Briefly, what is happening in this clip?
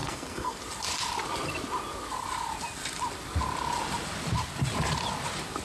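Elephants feeding in dry bush: sharp snaps of twigs and branches.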